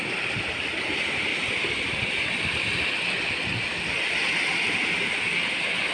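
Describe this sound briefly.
Steady wash of small waves on a sandy shore, with wind buffeting the microphone in irregular low rumbles.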